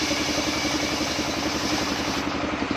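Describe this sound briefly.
Stationary engine running steadily, driving a table circular saw.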